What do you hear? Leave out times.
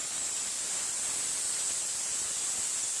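Compressed-air blow gun on an air hose blowing a loud, steady hiss to dust off a riding mower's engine.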